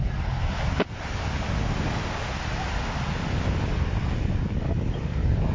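Wind buffeting the microphone in a low rumble over small waves breaking and washing up a sandy beach, with a short dropout in the sound about half a second in.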